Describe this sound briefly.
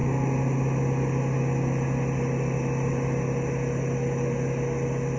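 Quadcopter drone, the Joint Tactical Aerial Resupply Vehicle prototype, flying.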